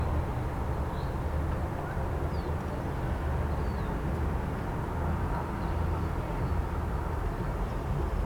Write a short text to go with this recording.
first sunny, spring day. ambience around the apartment buildings. kids playing, small planes flying by, increased bird activity. a construction site emerged close to the housing estate. new buildings are being build. you can her the excavators and big trucks working. (roland r-07)